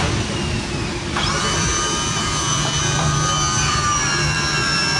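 Electric tarp system motor on a side dump trailer, starting about one and a half seconds in and running steadily with a whine and a low hum as it drives the tarp arm.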